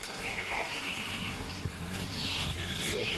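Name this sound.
bird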